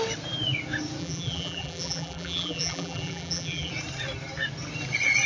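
Birds chirping: a string of short, quick falling notes repeated every second or so over a faint steady low hum.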